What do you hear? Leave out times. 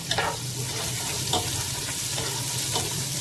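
Chopped onions sautéing in hot oil in a nonstick pot: a steady sizzle while a spatula stirs them, with a few sharp scrapes and taps against the pot.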